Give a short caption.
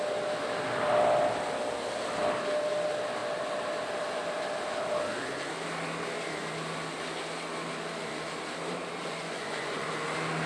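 Shark vacuum cleaner running steadily over carpet with a motor hum.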